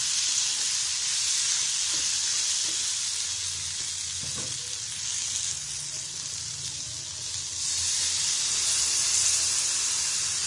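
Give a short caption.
Minced mutton (keema) with onions and spices sizzling in a frying pan as it is stirred with a metal spoon.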